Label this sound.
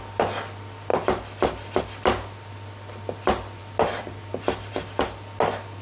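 cleaver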